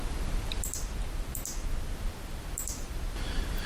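Computer mouse button clicking: three faint, sharp clicks about a second apart, each a quick double snap of press and release.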